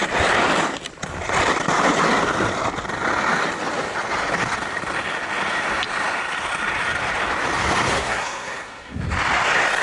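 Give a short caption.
Ski edges scraping over icy, hard mogul snow through a series of turns: a long steady scrape.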